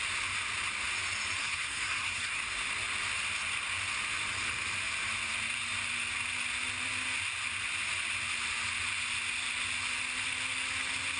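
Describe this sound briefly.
Heavy wind rush on the camera microphone at freeway speed. Underneath, the Kawasaki ZX-6R's inline-four engine is faintly heard.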